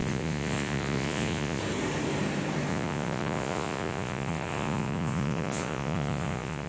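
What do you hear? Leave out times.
Street traffic.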